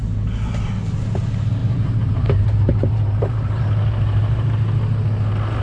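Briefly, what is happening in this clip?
Truck engine idling steadily, heard from inside the cab.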